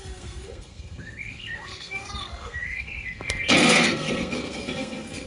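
Small birds chirping, then about two-thirds of the way in a large stainless steel bowl is set down onto an iron fire stand with a sharp knock, followed by about a second of rushing noise.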